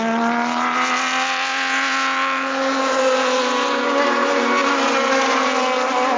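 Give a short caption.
Inline-six engines of TC Bonaerense race cars at racing speed, several cars going by one after another, their pitch climbing and dropping through gear changes.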